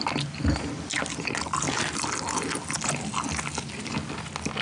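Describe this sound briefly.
Close-miked chewing and biting of roasted basil-pesto chicken breast, a dense run of small wet clicks and smacks.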